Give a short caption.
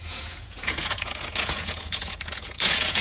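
Clear plastic bags crinkling and rustling as they are handled, with irregular sharp clicks and clatters of small plastic LEGO minifigure parts and plates tipping out onto a table.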